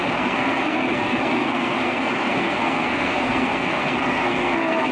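Water falling in a steady curtain over a dam wall and splashing onto the stone ledge below, a constant rushing sound.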